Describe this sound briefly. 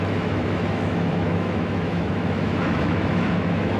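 Pair of London Underground battery locomotives approaching through the Central Line tube tunnel.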